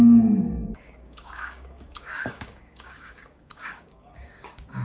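A woman's long drawn-out cry, rising then falling in pitch, in the first second. Then faint soft squishes and small clicks as liquid is squeezed from a small plastic squeeze bottle into a plastic bowl.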